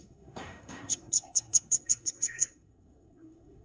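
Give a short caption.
Velvet-fronted nuthatch (red-billed nuthatch) calling.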